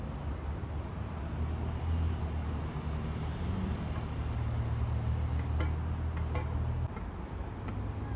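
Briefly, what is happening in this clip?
City street traffic noise.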